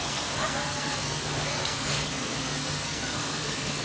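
Steady hiss of gas brazing torch flames in a robotic brazing cell, over a low steady machine hum, with a single light click about two seconds in.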